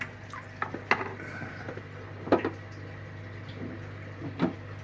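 A few short, sharp water drips and splashes, four or five spaced out over several seconds, over a steady low hum.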